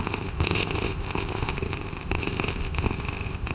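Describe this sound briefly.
Domestic cats purring, a steady rhythmic rumble.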